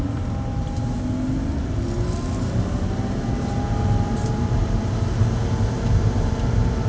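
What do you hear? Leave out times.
Car engine and tyre noise heard from inside the cabin: a steady low rumble under an engine hum that slowly rises and falls in pitch several times as the car's speed changes.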